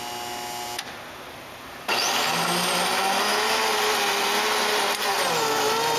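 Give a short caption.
Estro super-automatic espresso machine running a brew cycle.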